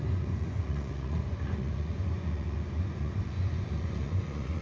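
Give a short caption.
Diesel engine and hydraulics of a crawler excavator digging, running at a steady working drone.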